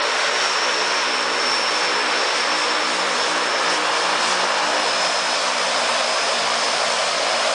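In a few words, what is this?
turboprop aircraft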